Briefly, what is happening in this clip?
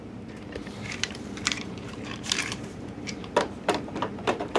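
Plastic parts clicking and knocking as the projector's lamp module is handled and slid into its bay.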